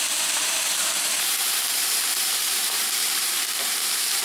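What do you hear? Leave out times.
Cauliflower and onion pieces sautéing in oil in a stainless steel pot.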